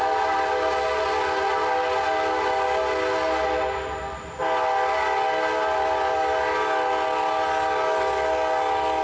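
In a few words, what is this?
horn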